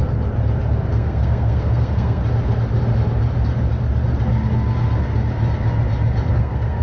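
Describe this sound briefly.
Inside a Tatra T3 tram running along the track: a steady low rumble and hum from the wheels and motors.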